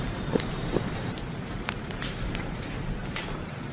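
Burning bush with a steady rushing noise and scattered sharp crackles and snaps, mixed with running footsteps through the burnt undergrowth.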